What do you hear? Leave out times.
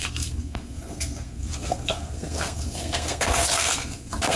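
Sticky glue-and-sand slime being kneaded by hand and stirred in plastic mixing bowls: an irregular run of soft squishing and scraping noises.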